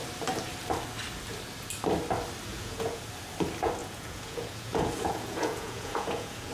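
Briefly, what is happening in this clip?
A spatula stirring and turning bottle gourd pieces in a hot pan, in irregular scrapes and knocks against the pan, with a light sizzle of frying underneath.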